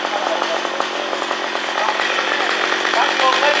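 A small engine running at a steady speed, with a fast, even rattle.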